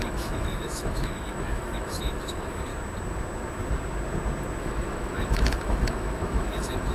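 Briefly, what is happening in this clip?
A car driving at highway speed, heard from inside the cabin: a steady engine hum and tyre road noise, with a few sharp thumps.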